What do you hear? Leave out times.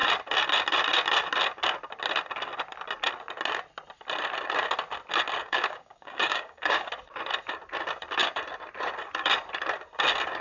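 Pool balls clacking and rattling against each other in a rack as hands rub and shuffle them.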